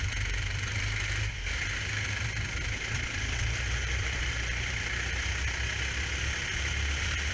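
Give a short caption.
Racing kart's engine running hard as the kart laps the circuit, its note rising and falling gently through the lap.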